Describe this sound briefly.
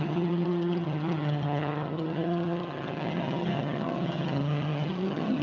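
Rallycross cars racing flat out, several engines heard at once at high revs, their pitch repeatedly dropping and climbing again as the cars work through the corners.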